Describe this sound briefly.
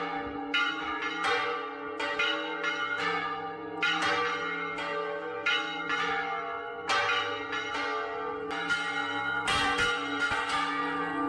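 Several church bells swung full circle on counterweighted headstocks in a Spanish-style volteo, each turn striking the bell.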